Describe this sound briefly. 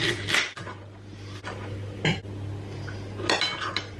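Kitchen sounds.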